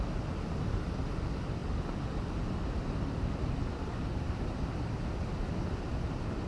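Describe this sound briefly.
Steady rushing of a waterfall, an even wash of water noise with no breaks or changes.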